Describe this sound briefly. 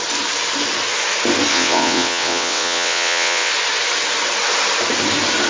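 Marinated chicken pieces sizzling as they fry in the hot onion-tomato masala in a pressure cooker, a steady frying hiss. A metal spoon stirring them knocks and scrapes against the pot now and then.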